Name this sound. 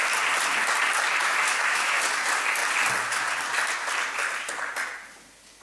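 applause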